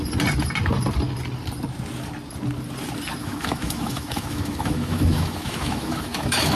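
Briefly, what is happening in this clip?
Team of Belgian draft horses moving in harness.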